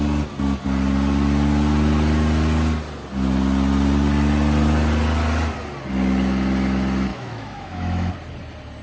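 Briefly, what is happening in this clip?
John Deere 5210 tractor's three-cylinder diesel running hard at a steady pitch under full pulling load while its rear tyres spin on concrete. The note drops out briefly several times.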